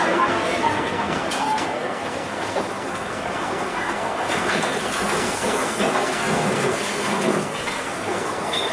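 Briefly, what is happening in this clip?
Busy commercial kitchen din: a steady rushing noise with background voices, and a few sharp clinks of steel bowls and utensils.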